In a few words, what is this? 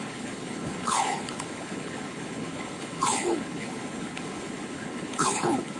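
cough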